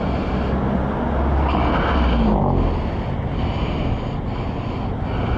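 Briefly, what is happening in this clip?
Street traffic rumbling past a stopped scooter.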